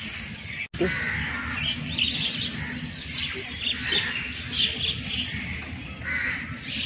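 Many birds chirping and calling, crows cawing among them, faint over a steady low background. The sound drops out for an instant about half a second in.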